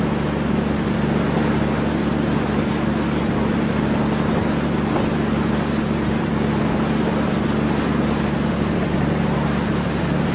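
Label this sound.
ship engine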